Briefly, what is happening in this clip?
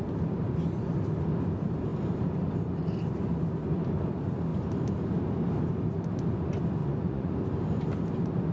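Steady in-flight cabin noise inside an Airbus A350-900 airliner: an even, loud rush of airflow and engine noise with a low hum in it.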